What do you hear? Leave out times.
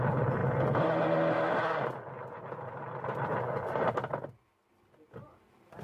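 Twin-tub washing machine's wash motor and pulsator drive running in repeated bursts of hum and mechanical noise that stop and start again as the wash cycle reverses. The pulsator turns weakly enough to be held by hand, which points to either a worn, wobbling gearbox or a worn drive belt.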